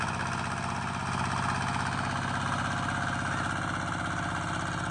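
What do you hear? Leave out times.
Engine of a small homemade Thai farm tractor running steadily as it pulls a plough through the soil.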